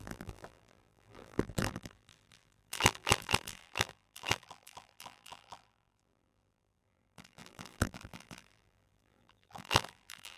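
Airsoft guns firing in several short bursts of rapid, sharp shots. The longest run comes about two and a half to four and a half seconds in. After a brief quiet, more bursts follow near the end.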